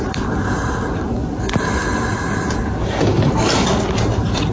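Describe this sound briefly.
A kitten moving under a low wooden cabinet and out onto a rug over a hardwood floor: soft rustling and shuffling with a few sharp light clicks spread through, in a quiet room.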